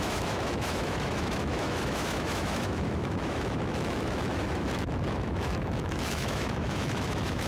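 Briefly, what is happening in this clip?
Strong wind blowing over the microphone, loud and steady throughout.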